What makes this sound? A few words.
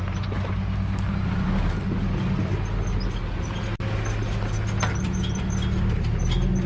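off-road vehicle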